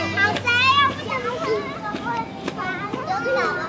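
Several children's high-pitched voices calling out at play, overlapping, loudest about a second in.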